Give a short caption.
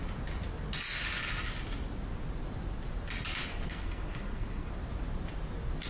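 Scattered clicks and short scrapes of a small object being turned over in the hands.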